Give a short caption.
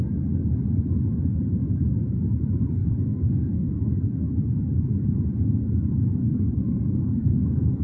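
Steady low rumble of a long freight train of container cars rolling past at a distance.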